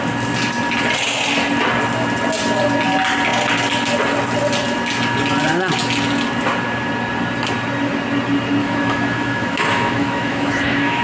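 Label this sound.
air vent valve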